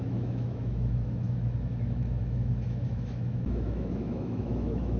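Steady low hum of running supermarket refrigeration, the chest freezers' cooling units.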